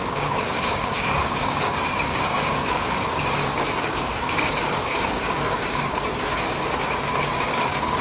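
Heavy rain pouring steadily, a dense even hiss of falling water, with a steady machine hum underneath.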